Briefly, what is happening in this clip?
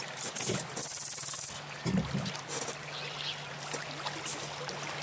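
Potter's hand tools being handled and set down on a wooden workbench: a few sharp clicks and knocks.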